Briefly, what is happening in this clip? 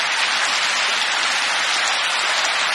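Steady rain falling, an even hiss with a few slightly louder individual drops.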